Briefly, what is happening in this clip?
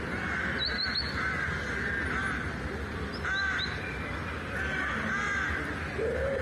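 Crows cawing over and over in a steady run of short harsh calls, with a few brief high chirps from a small bird.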